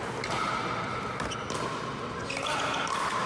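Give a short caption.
Pickleball rally.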